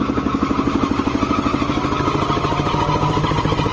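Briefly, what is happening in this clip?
Single-cylinder diesel engine of a Thai i-taek walking tractor running steadily under way.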